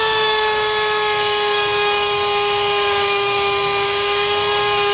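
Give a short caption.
Dremel rotary tool with a small wire brush attachment running at high speed, scrubbing corrosion out of the roller channels of an aluminum golf cart CVT clutch sheave.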